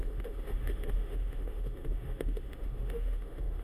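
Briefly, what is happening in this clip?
Steady, muffled low rumble of wind and choppy water around a small boat riding at a mooring, with most of the sound in the low range.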